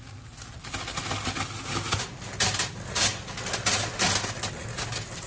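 Plastic bag of oiled, seasoned broccoli florets crinkling and rustling as it is shaken and handled. A busy run of crackles starts about half a second in and is loudest through the middle.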